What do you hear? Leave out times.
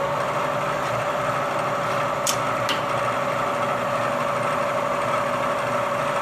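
Ratchet wrench clicking and steel parts clinking as a hold-down bolt is tightened on a milling machine table.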